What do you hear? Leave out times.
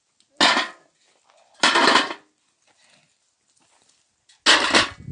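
Stones dropped into a metal basin: three loud bursts of clatter.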